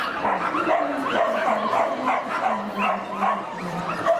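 Many dogs barking and yipping over one another in a continuous chorus, with people's voices mixed in.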